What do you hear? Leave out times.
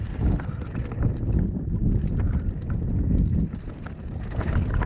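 Mountain bike riding fast down a dry dirt trail: tyres crunching over loose dirt and stones, with the bike rattling and knocking over bumps throughout. Wind rushes over the bike-mounted camera's microphone.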